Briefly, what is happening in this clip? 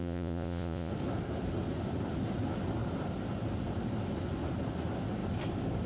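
Konstal 105Na tram running along the track, heard from inside near the doors.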